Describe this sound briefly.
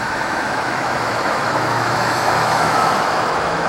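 Street traffic: a motor vehicle passes close by.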